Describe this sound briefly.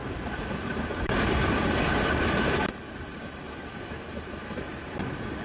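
Chicken in soy-based sauce simmering in a steel frying pan on a gas stove: a steady bubbling hiss.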